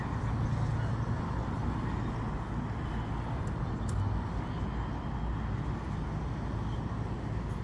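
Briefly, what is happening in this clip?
Street traffic on a busy city boulevard: a continuous rumble of passing cars with louder swells, and indistinct voices.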